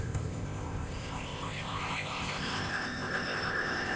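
Gemini V2 model plane's twin electric motors driving counter-rotating propellers, throttling up for the takeoff roll: a whine that rises in pitch for about two seconds, then holds steady while growing louder.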